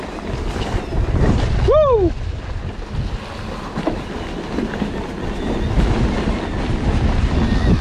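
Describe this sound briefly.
Wind buffeting the microphone over the rumble and rattle of a mountain bike rolling along a dirt trail, with scattered clicks and knocks.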